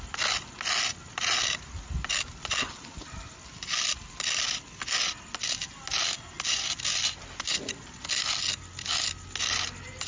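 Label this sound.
scraping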